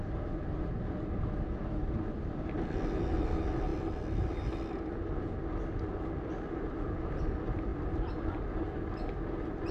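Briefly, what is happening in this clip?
Mountain bike riding noise: a steady hum from the knobby tyres rolling on pavement over a continuous low rumble of wind on the action camera.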